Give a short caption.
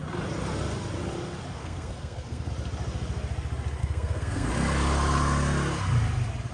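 A motor vehicle's engine running close by on a street.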